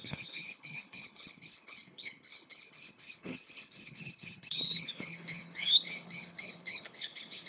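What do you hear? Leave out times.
Kestrels calling.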